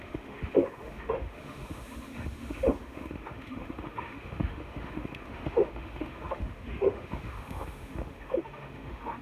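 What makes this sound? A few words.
scuba bubbles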